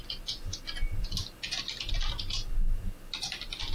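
Typing on a computer keyboard: quick runs of keystroke clicks in irregular bursts with short pauses between.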